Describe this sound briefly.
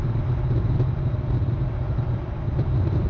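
Steady low rumble of wind buffeting an outdoor nest-cam microphone.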